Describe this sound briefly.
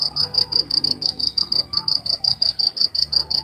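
A cricket chirping.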